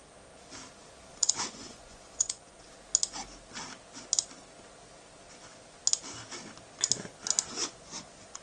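Computer mouse clicking: a series of short sharp clicks, several in quick pairs.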